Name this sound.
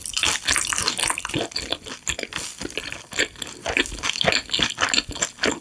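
chewing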